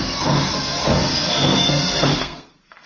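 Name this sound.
drill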